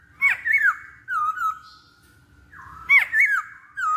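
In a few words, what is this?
laughingthrush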